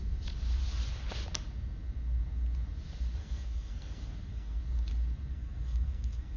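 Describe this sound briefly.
Low, steady rumbling drone of a horror-film soundtrack.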